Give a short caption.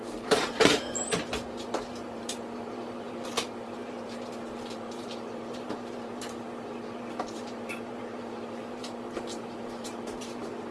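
A steady low mechanical hum, like a kitchen appliance running, with scattered light clicks.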